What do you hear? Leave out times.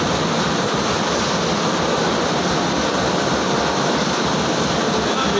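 An engine running steadily, with indistinct voices behind it.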